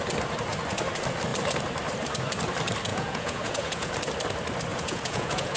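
Coaches of a 7¼-inch gauge miniature railway rolling past with a steady rolling hiss and many quick, uneven clicks from their wheels running over the rail joints.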